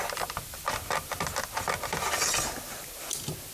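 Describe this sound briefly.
Light metallic clicks, knocks and scraping as a new Trabant shift lever is fitted into the gearshift linkage by hand.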